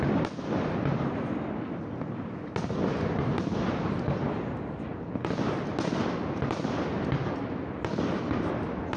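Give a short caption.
Aerial fireworks display: shells bursting in quick succession, with sharp bangs over a dense, continuous crackle and rumble.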